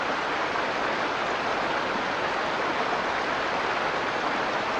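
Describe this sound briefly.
Mountain creek flowing: a steady, even rush of running water.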